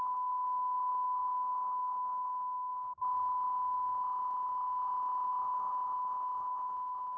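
Steady 1 kHz line-up test tone accompanying broadcast colour bars, cut for an instant about three seconds in and slowly getting quieter toward the end.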